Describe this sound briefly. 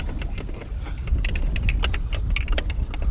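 Strong wind buffeting the microphone with a continuous low rumble, over many small sharp clicks and scrapes of hands and clothing against the breakwater rocks.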